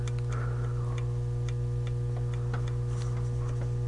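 A removed Pioneer SX-980 volume potentiometer being turned by hand up from fully down, its shaft giving irregular small clicks, a few a second. A steady electrical hum runs underneath.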